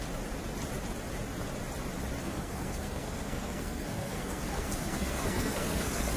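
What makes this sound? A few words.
rain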